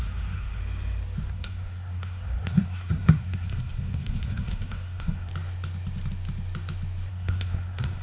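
Scattered light clicks of a computer mouse and keyboard, a couple of them louder about three seconds in, over a steady low electrical hum.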